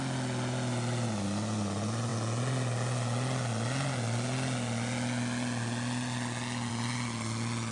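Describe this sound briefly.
A diesel pulling tractor at full power, dragging a weight-transfer sled down the track with its engine running loud and steady.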